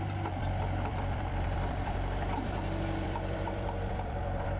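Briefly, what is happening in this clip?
Bobcat T320 compact track loader's diesel engine running steadily as it drives and pushes snow with its blade, with a mid-pitched whine that comes and goes.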